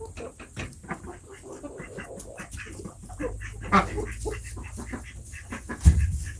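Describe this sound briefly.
Chickens clucking in quick short calls.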